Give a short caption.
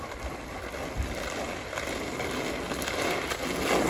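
Outdoor ambience with wind buffeting the microphone: a steady rushing noise and low rumble that slowly grows louder.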